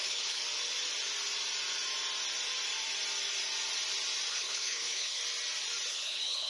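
Steady hissing whir of a power tool running continuously, with a faint high whine that rises slightly near the end.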